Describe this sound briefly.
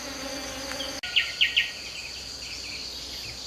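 Steady outdoor insect chorus: several high, continuous buzzing tones that shift abruptly at cuts between shots.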